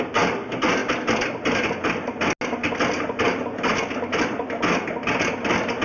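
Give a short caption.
Rapid, irregular clattering and scraping of a sewer push camera being fed along a drain pipe that holds sand and sediment.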